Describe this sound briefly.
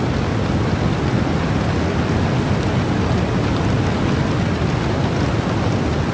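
Heavy rain mixed with wind and ocean surf: a dense, even rush of noise with most of its weight in the low end, steady throughout.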